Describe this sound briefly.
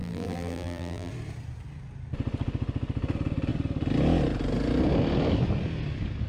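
Kawasaki KLX300SM's 292 cc single-cylinder engine running steadily at low revs.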